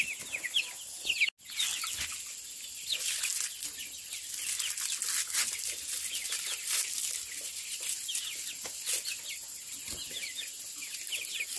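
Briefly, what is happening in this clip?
Chickens clucking and peeping.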